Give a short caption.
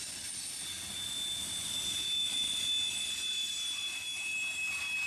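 Freight train's hopper cars rolling past, their steel wheels squealing in several high, steady tones over a low rumble.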